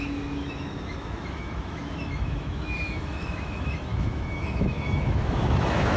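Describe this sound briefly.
Freight train of autorack cars rolling past.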